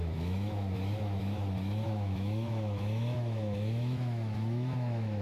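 A vehicle engine running with its revs swelling up and down gently, about once a second.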